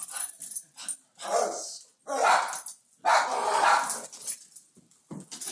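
Dog barking in rough play, a few loud barks about a second apart, with sharp knocks between them.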